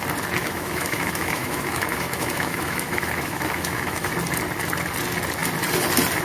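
Pot of Maggi noodles in water boiling with a steady bubbling while a spatula stirs through them.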